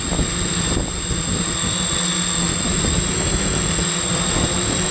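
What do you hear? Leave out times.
Multirotor drone's electric motors and propellers buzzing in flight, heard close up from a camera on the frame.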